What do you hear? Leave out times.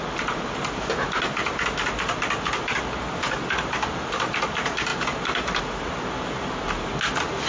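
Keys of a Geekstar GK801-2 keyboard with Kailh optical switches being pressed.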